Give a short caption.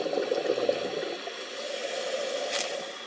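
A scuba diver breathing through a regulator underwater.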